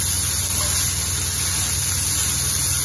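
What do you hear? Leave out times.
Minced beef, onions and diced carrot sizzling in a frying pan as they are stirred with a wooden spoon, with a few knocks of the spoon against the pan.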